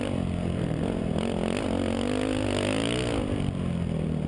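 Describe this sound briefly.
Dirt bike engine ridden hard on a trail, its pitch rising and falling over and over as the throttle opens and closes.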